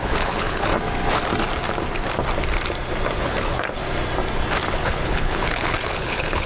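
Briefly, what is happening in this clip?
Plastic parts bag crinkling and rustling in the hands as a new gasket set is unwrapped, with scattered small clicks of handling, over a steady low background rumble.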